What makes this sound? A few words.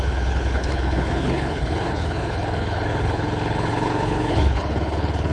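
motorcycle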